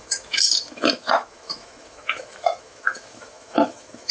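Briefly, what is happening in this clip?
Spatula stirring chocolate chips in a stainless-steel bowl over a double boiler.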